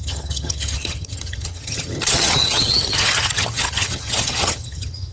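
Dry fallen leaves and twigs crackling and rustling as gloved hands and a knife dig through leaf litter around a mushroom, with a busy burst of crackles about halfway through.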